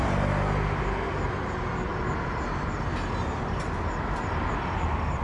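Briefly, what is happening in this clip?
Motors and propellers of a GEPRC Cinelog 35 FPV drone whining in flight, the pitch rising and falling with the throttle, over a steady low rumble.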